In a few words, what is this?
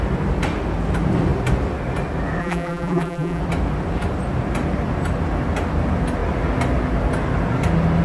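wall clock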